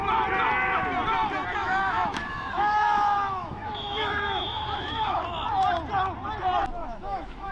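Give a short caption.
Several voices shouting and calling out at once over each other, with no clear words, over a low steady rumble of field noise.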